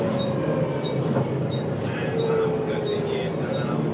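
Interior ride noise of a Volvo B7TL double-decker bus on the move, heard from the upper deck: a steady low engine and road drone with a thin drivetrain whine that falls slowly in pitch, and occasional light rattles from the body.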